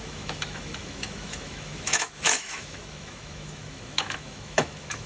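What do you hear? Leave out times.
Hand tools clinking and clicking against metal as the EGR valve actuator's mounting bolts are worked loose.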